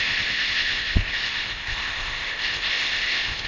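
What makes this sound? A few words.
motorbike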